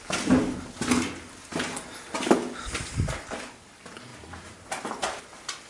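A woman's short, breathy gasps and whimpers in quick bursts, mixed with scuffing footsteps in a small, echoing room.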